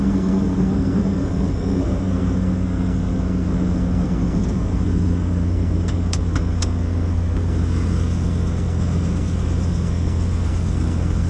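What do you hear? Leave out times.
Helicopter running with a steady, loud drone of even tones.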